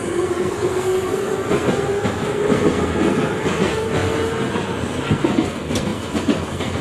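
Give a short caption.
Type E metro train heard from inside the carriage as it pulls away.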